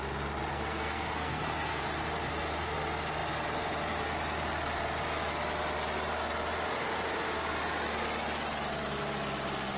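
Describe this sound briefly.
Tractor engine running steadily.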